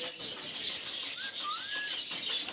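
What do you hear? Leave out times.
Many birds chirping in a dense, constant chatter, with about five separate whistled calls that rise and fall in pitch.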